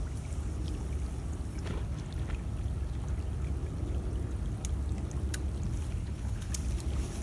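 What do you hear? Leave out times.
Wind buffeting the microphone as a steady low rumble, with a few faint clicks over it.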